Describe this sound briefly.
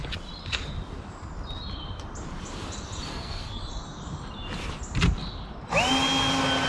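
Cordless drill-driver motor running at a steady pitch.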